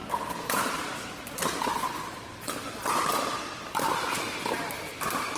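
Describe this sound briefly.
Pickleball paddles hitting a hard plastic ball.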